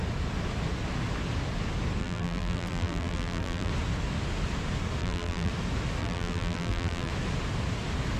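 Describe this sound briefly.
Mountain river flowing over low rapids: a steady, unbroken rush of water, heaviest in the low end.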